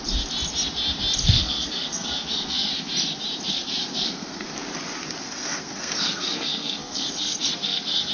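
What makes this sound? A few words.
bird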